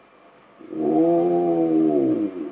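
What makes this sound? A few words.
human voice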